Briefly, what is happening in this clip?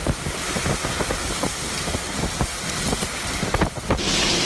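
Torrential rain and strong wind lashing a car driving through a tornadic supercell's rain core, heard from inside the cabin.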